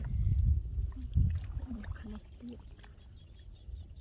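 Bare feet and hands squelching and splashing in shallow paddy water and mud, with a low rumble and a few sharp clicks in the first second or so. Later, a few short low-pitched calls come through the quieter splashing.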